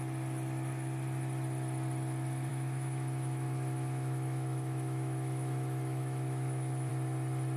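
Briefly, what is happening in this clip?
Outboard motor of a small river boat running steadily at cruising speed, a constant loud drone.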